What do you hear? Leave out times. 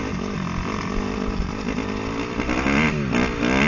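Honda CRF250R dirt bike's single-cylinder four-stroke engine, heard from the bike itself, revving up and dropping back again and again as it is ridden over rough ground.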